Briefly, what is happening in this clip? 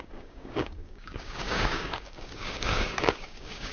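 Close-miked biting and chewing of compacted, colour-coated shaved ice: a run of irregular, crisp crunches as chunks are bitten off and ground between the teeth.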